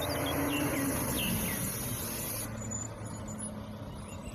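Rear-loading garbage truck's diesel engine running, a steady low drone whose pitch drops slightly about two seconds in, with a few short high chirps in the first half.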